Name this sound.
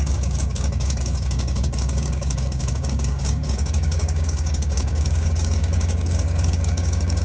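car engine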